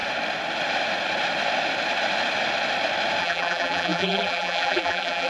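Miracle Zoo Box rhino fountain firework spraying sparks with a steady, even hiss.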